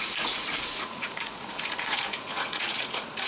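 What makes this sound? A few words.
sizzling meat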